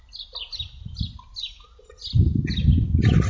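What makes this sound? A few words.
water splashing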